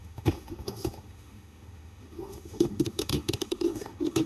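Fingers scratching, tapping and scraping at a cardboard box while trying to prise it open, with a couple of clicks early and a quick run of small clicks and scrapes over the last two seconds.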